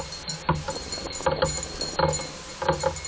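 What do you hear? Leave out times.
Dark-eyed junco pecking at birdseed on a deck railing close to the camera.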